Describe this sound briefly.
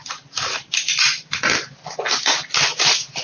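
Wrappers of 2015-16 Upper Deck Series 1 hockey card packs crinkling and tearing as packs are handled and ripped open, a quick run of short rustles and rips.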